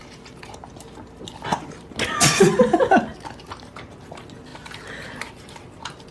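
A dog vocalizing loudly about two seconds in: a wavering, falling sound lasting about a second, amid light clicks and rustling.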